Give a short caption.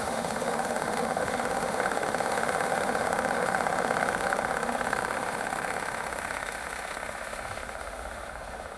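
Small vertical steam engine of a gas-fired model steam launch running fast, a rapid even beat of exhaust puffs.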